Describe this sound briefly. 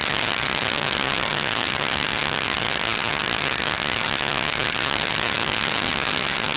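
Loud, steady static hiss from the recording itself, even and unbroken, with no distinct sound standing out above it.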